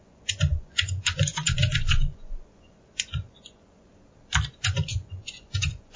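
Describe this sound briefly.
Typing on a computer keyboard.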